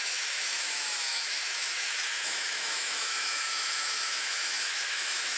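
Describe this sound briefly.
Angle grinder grinding the steel of a seed-planter part, cleaning the metal before it is welded.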